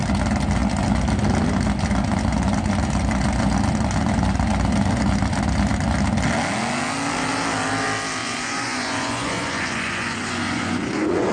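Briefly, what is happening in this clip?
Mega mud truck engines at high throttle, revving up and down.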